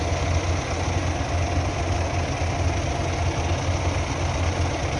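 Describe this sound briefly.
Tractor diesel engine idling steadily, a low even hum with no revving.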